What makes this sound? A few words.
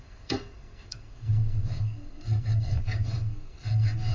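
hand file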